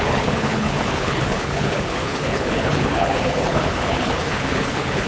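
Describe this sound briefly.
Heavy rain pouring down on pavement and grass: a steady, dense hiss of countless drops.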